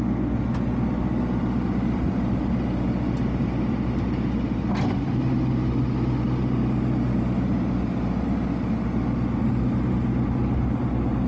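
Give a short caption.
New Holland C175 compact track loader's diesel engine running steadily while its lift arms are raised and lowered.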